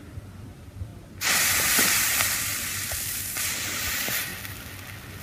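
Water added to hot, freshly dehydrated copper sulphate sizzles and hisses as the solid takes the water back up, with a few small crackles. The sizzle starts suddenly about a second in and fades over a few seconds. A short click comes right at the end.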